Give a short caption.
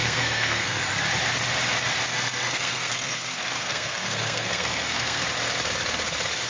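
Handheld electric power tools running under load.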